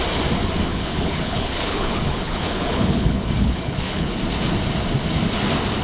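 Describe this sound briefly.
Heavy storm rain and wind on a moving car: a steady rushing noise with no breaks.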